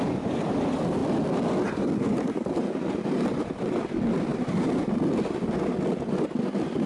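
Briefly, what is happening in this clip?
Loud, steady noise of a kite-pulled scow sled sliding over snow, mixed with wind on the microphone.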